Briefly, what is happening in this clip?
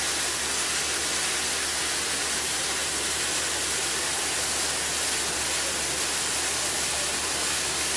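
River cruise boat under way: a steady, loud rushing noise with a low hum beneath it.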